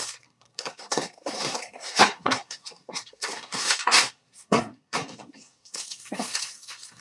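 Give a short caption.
Plastic wrapping on a box of baseball cards being cut, torn open and crinkled, heard as a run of irregular sharp rustles and crackles.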